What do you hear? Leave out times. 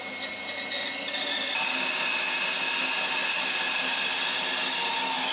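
A Record Power 12-inch bandsaw with a 1/4 inch 3 TPI blade runs steadily while making a straight rip cut through a laminated hardwood box blank.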